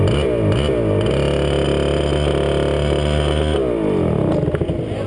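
Swedetech HPV2 two-stroke kart engine at low speed, its pitch surging up and dropping in quick repeated cycles. About a second in it settles to a steady note, then about three and a half seconds in it falls away and winds down as the kart rolls to a stop.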